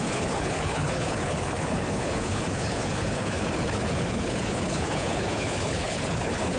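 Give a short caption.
Empty autorack freight cars rolling past on the near track: a steady, loud rumble of steel wheels on the rails.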